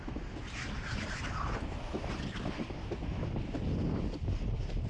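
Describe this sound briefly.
Inflatable tube sliding fast down a summer tubing run's mesh mat track: a steady rushing rumble full of rattles and bumps, with wind buffeting the camera's microphone.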